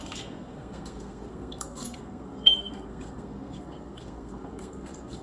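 Someone chewing a dry snack, with faint scattered crunches over a low steady hum. A short high squeak sounds about two and a half seconds in.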